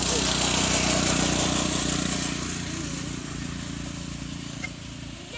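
A motor vehicle passing by: engine and road noise swell at the start, are loudest for about two seconds, then fade away over the next few, over a steady low engine hum.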